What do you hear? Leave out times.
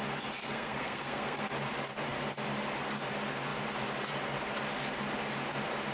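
Stripper-softened paint being rubbed and scraped off a small diecast metal car body in a bowl.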